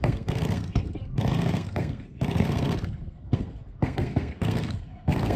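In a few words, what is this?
machine gun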